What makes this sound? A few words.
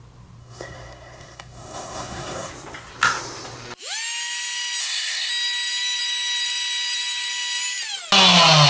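power tool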